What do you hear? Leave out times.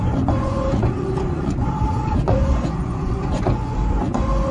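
HP DeskJet Ink Advantage 5075 inkjet printer printing a page: the print-head carriage shuttles back and forth with a repeating pattern of short whirring motor tones and clicks as the paper feeds out.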